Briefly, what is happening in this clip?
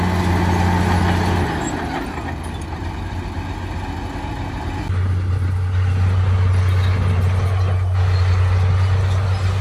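Heavy diesel engine running steadily with a low drone.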